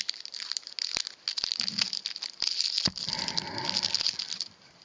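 Foil booster-pack wrapper crinkling in the hands as it is torn open; the crinkling stops near the end.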